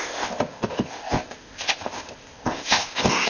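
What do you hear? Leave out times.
Unpacking noise: plastic wrap and foam packaging sheets crinkling and rustling as they are handled, with irregular knocks and taps of cardboard box parts.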